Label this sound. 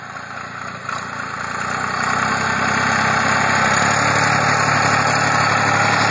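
tractor engine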